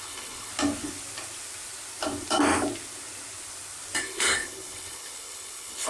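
Spatula scraping and knocking against a nonstick kadhai as sliced onions are stirred and scooped through hot oil, with a faint frying sizzle underneath. Several separate scrapes, the loudest about two and a half seconds in.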